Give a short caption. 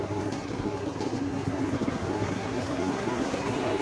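ChS2 and ChS8 electric locomotives hauling a passenger train pull away and pass close by, with a steady rumble of wheels and running gear that grows slightly louder as the train gathers speed.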